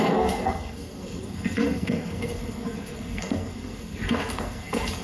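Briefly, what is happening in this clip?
Metal ladle clanking against a large cooking pot as mutton bones are scooped and stirred, the bones knocking together.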